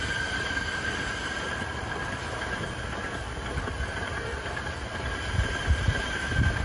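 Steady hiss with a thin, even whistling tone from the 5-inch gauge Neilson GER Y5 'Coffee Pot' live-steam locomotive in steam on test, with a few low thumps near the end.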